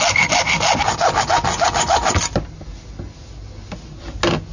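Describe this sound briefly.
Hacksaw cutting through a thin white sheet clamped in a bench vise, in rapid, even back-and-forth strokes.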